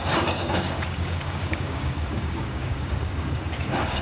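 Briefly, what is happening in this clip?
Komatsu hydraulic excavator's diesel engine running steadily under load as the steel bucket digs and scrapes through rock and gravel, with rocks clattering now and then.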